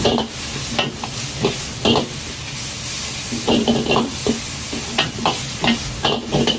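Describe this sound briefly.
Metal ladle scraping and clanking against a wok as food is stir-fried over a high gas flame, over a steady sizzle.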